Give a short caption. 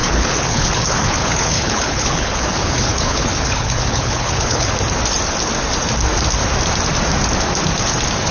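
Steady rain with water spilling from overflowing gutters, an even patter and splash.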